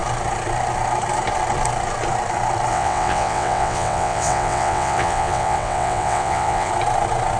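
KitchenAid stand mixer running steadily, its motor humming evenly as the flat beater churns thick cookie dough.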